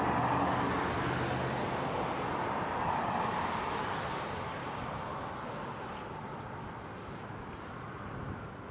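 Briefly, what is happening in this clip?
A distant freight train rumbling steadily across a steel truss railroad bridge.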